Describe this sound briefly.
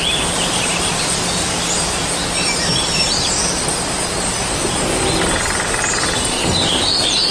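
Forest ambience.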